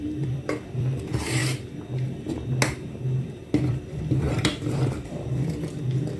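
Metal spoon scraping and knocking against the inside of a pot while stirring ogbono soup, with a few sharper scrapes about a half, one and a half, two and a half and four and a half seconds in.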